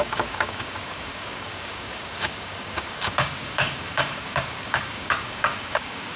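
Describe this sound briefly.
Light, sharp taps of a knife blade on bamboo.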